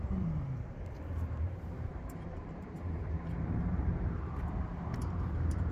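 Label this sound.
vehicle engine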